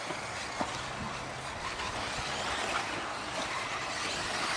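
1/10-scale electric 4WD RC buggies with 13.5-turn brushless motors racing: a steady whir of motors and tyres with a faint rising and falling whine and a few small clicks.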